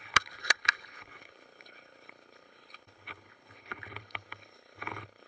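Handling knocks and clatter of scuba gear and the camera on a crowded dive boat: three sharp knocks in quick succession about half a second in, then scattered softer knocks and a short low rumble about five seconds in.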